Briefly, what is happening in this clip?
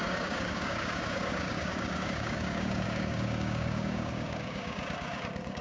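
Two-wheel hand tractor's single-cylinder diesel engine running steadily under load while it works a flooded rice paddy, with a fast, even chugging.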